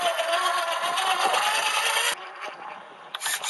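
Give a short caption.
Redcat Gen8 1/10-scale RC crawler's electric motor and gears whining, the pitch rising and falling with the throttle, mixed with small clicks and scrapes of the crawler on rock.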